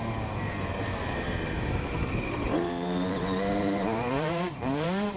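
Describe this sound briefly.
2004 Honda CR125R's 125 cc single-cylinder two-stroke engine running through a full Pro Circuit exhaust while ridden, its revs climbing and dropping again and again.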